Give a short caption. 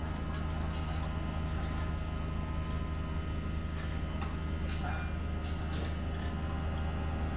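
Steady, loud drone of a ramen kitchen's exhaust hood and gas burners under stockpots, with a few short sharp clatters of utensils and pots.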